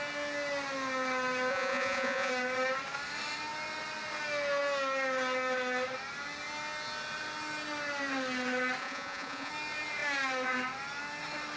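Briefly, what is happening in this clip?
Small handheld corded power tool running and cutting into wood, its motor pitch sagging each time it bites and climbing back as it eases off, over and over.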